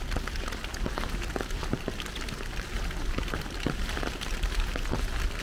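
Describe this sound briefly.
Rain falling in a forest, a steady hiss with single nearby drops tapping at irregular intervals.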